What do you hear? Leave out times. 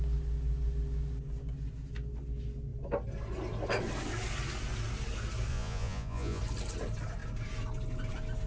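A toilet flushing.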